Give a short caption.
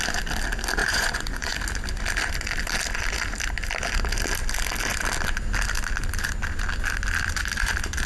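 Crinkling and rustling of clear plastic nail-sticker sheets being handled and leafed through, with scattered small clicks and taps.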